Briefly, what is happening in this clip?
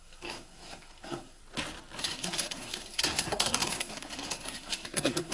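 Tent poles clicking and rattling as they are handled and the sections of a pole are fitted together, in quick clusters.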